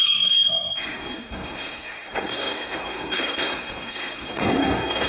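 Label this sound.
round timer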